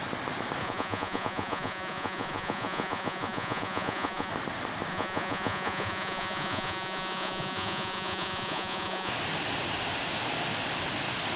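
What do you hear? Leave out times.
Waterfall pouring into a rock plunge pool: a steady, even rush of falling water.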